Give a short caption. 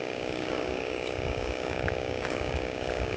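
Low-level open-air background noise: a faint steady hum over an irregular low rumble, with a few faint ticks.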